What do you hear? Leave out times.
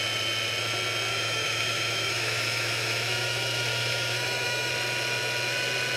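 Hilti SF 6H-22 cordless hammer drill running with no load, its motor whine rising very slowly and steadily in pitch as the trigger is squeezed bit by bit. This shows its fine variable-speed trigger control.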